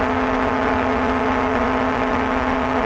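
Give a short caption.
Steady electrical mains hum through a public-address sound system, an even buzz with many overtones that holds unchanged.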